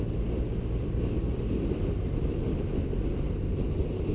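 Wind rushing over a motorcycle-mounted camera's microphone at steady riding speed, over the even low drone of a BMW R80's air-cooled flat-twin engine.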